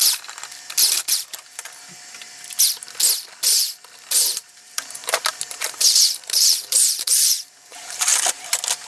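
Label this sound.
impact wrench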